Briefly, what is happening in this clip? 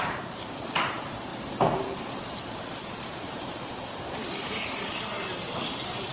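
Hand-held spray gun on a hose, spraying a steady hiss of water, with several short sharp knocks at uneven intervals.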